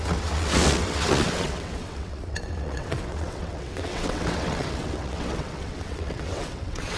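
A spoon clinking once against a soup bowl about two and a half seconds in, among soft rustling and swishing.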